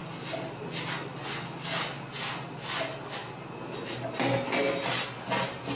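Paintbrush sweeping soot off the underside of a wood stove's metal top plate in short repeated strokes, about two a second, with a few sharper knocks a little past the middle.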